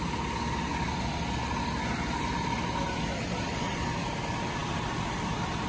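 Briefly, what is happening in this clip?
Fire apparatus engines running, a continuous steady low drone.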